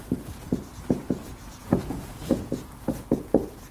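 Marker pen writing on a whiteboard: about a dozen short, irregular strokes and taps as symbols are written.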